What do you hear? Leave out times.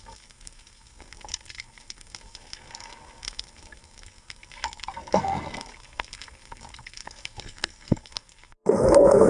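Underwater ambience from a camera below the surface.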